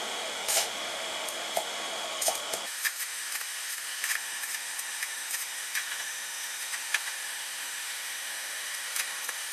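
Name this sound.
welding arc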